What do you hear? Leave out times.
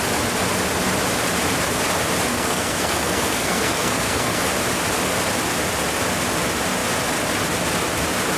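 Narrow waterfall plunging into a rock pool: a steady, loud rush of falling water splashing into the pool.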